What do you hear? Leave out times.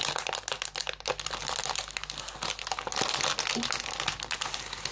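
Leather-gloved fingers rub faintly over a crushed aluminium Coke can, and the can gives a few sharp clicks.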